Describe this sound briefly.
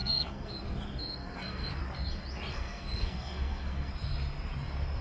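Crickets chirping.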